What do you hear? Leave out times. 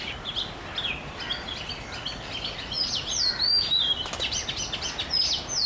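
Small birds chirping in quick, repeated high notes.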